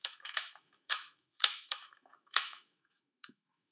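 G&G G36C airsoft electric rifle, powered by a 7.4 V battery, firing a quick string of about ten shots with uneven gaps over the first two and a half seconds, then two faint clicks near the end. The shots sound a little weak ("un poquito flojo") on this battery.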